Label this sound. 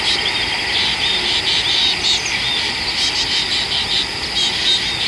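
insects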